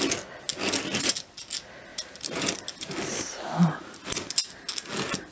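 A dog brush raked repeatedly through the long pile of a faux-fur rug, a series of short scratchy strokes about two a second, teasing out fibres matted together by machine washing.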